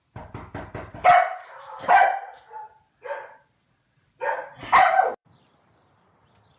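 A Komondor, a large corded-coat dog, barking in several short barks, each about a second apart, after a few quick light taps.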